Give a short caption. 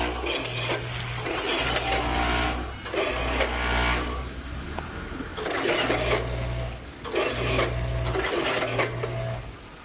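Multihead weigher on a popping boba packing machine.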